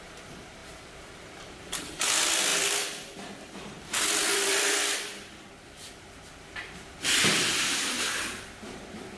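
A power tool running in three short bursts of about a second each, the last one slightly longer, with a steady whine under the noise.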